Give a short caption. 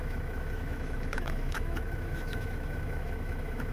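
Mercedes-Benz Citaro city bus engine idling steadily while the bus stands at a stop.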